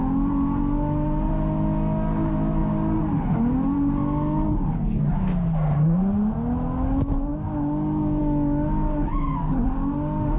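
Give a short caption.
Nissan 350Z's 3.5-litre V6 revving hard through a drift run.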